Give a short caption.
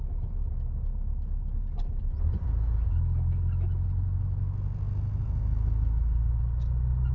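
Scania R143 500's 14-litre V8 diesel driving on the road, heard from inside the cab. Its deep engine note drops and swells again several times.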